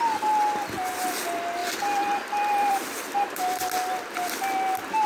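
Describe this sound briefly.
A person whistling a slow tune: clear held notes stepping up and down, with a few sharp crackles over it.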